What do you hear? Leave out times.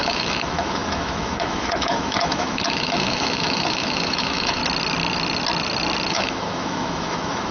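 Hamster drinking from the metal sipper tube of a cage water bottle, licking at the spout so it gives sharp ticking clicks.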